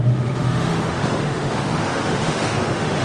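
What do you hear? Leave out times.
Motorboat engines running with a steady low drone under the wash of breaking waves and surf, with wind buffeting the microphone.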